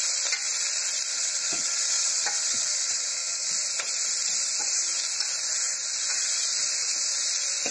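Sliced onions sizzling in hot oil in a stainless steel pressure cooker as they sauté: a steady hiss. A steel ladle stirs them, knocking and scraping lightly against the pot now and then.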